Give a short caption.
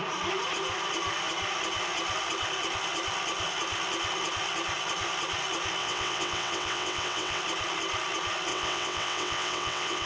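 Gravely 5665's Kohler engine turned over by its electric starter without catching.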